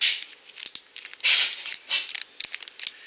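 Small clear plastic packet of craft cabochons being handled. The plastic crinkles in a few short rustles, with many light clicks in between as the pieces inside shift.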